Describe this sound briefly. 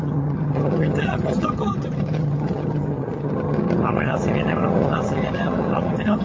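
Renault Mégane 3 RS Trophy's 2.0-litre turbo four-cylinder engine heard from inside the cabin under hard driving. Its note climbs under acceleration and falls back several times, with voices talking and laughing over it.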